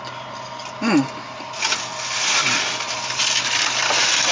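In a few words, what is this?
food packaging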